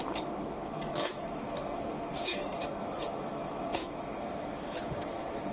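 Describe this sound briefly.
Steel angle-iron frame and a steel try square clinking and scraping as they are shifted and squared up on a concrete floor, with scattered sharp taps.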